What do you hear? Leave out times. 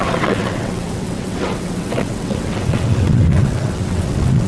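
Hands working a dry mix of seeds, compost and crumbled red clay in a plastic tub.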